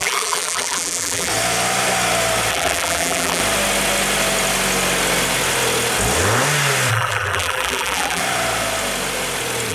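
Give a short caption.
A 2006 Suzuki Forenza's four-cylinder engine running and being revved, heard close up at the exposed timing belt and cam sprocket.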